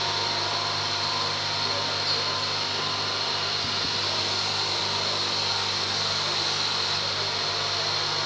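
Jig boring machine's electric motor running with a steady hum while the piston is set up under a dial indicator, with a faint tick about three and a half seconds in.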